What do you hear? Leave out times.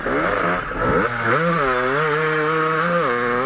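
KTM 250 EXC two-stroke enduro motorcycle engine revving hard, its pitch climbing and dropping again and again as the rider works the throttle and gears through deep sand.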